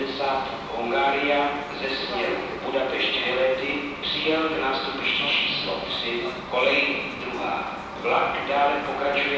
Istanbul - Berlin: train entering Pardovice station
On the way to Prague the train rattles less and less on the rails. Here, arriving at Pardovice station. Coming all the way from Turkey, the auditory impression is distinctly: less romantic sounds on more western tracks.